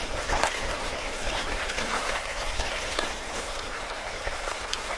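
Creek water running and trickling in a steady, even babble.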